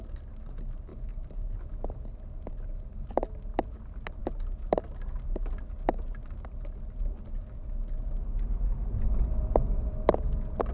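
Inside a car driving slowly over a rough, cracked concrete road: a steady low rumble of engine and tyres, with irregular clicks and knocks from bumps and rattles. It grows a little louder near the end.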